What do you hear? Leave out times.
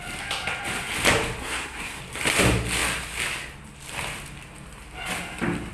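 Plastic shipping bag rustling and crinkling as a cardboard box is worked out of it by hand.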